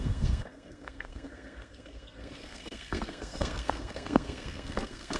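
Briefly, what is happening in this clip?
Mountain bike ridden over a dry dirt and rocky trail: tyres crunching over dirt and stones and the bike rattling and knocking over bumps, with steady wind rumble on the microphone.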